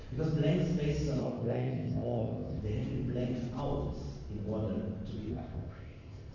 blank spaces
LIMINAL ZONES WORKSHOP, CYPRUS, Nikosia, 5-7 Nov 2008, Florian Schneider at his lecture "imagunary property"